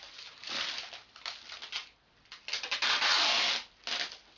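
Plastic wrapping rustling and crinkling as it is handled, then a long loud rip of adhesive tape pulled off its roll about three seconds in.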